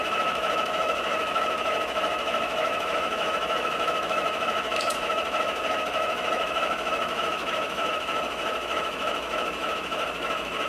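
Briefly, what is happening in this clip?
Milling machine's spiral end mill cutting a hex flat into 4140 steel: a steady whine with a fast, even pulse.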